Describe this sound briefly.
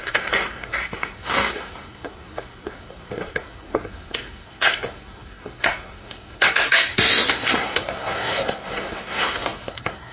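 A flint preform being worked by hand: a scattered series of sharp stone clicks and snaps as small flakes come off.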